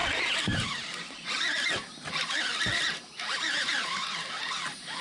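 Fishing reel cranked fast to bring in a hooked small bass: a high, chattering whirr that stops for a moment three times, with a few low knocks.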